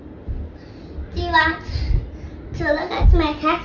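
A child's high-pitched voice in two short stretches of indistinct vocalizing, about a second in and again near the end, with a few dull low thumps.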